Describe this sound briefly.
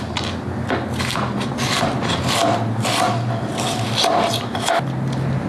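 Chef's knife chopping celery on a cutting board: irregular sharp knife strikes against the board, over a low steady hum.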